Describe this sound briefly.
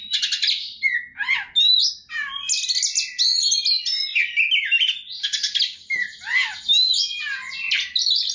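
Oriental magpie-robin singing continuously: rapid, varied whistled and chattering phrases.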